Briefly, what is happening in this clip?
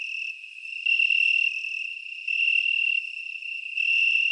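Chirping insect.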